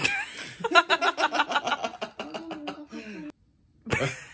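A person laughing in quick, repeated bursts that break off suddenly about three and a half seconds in.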